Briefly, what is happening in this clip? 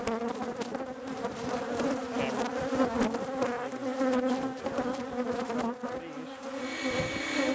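Aggressive honeybees buzzing close around the microphone, a wavering drone.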